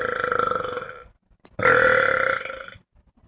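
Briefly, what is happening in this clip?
A woman belching three long, loud belches in a row, with short pauses between them.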